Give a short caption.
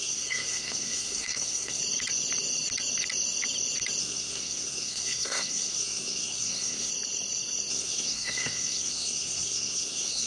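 Night chorus of crickets and other insects.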